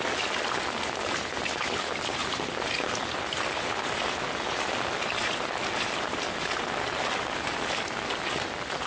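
Rain falling on a flooded concrete pavement, with shallow water running across it: a steady hiss with many small splashes throughout.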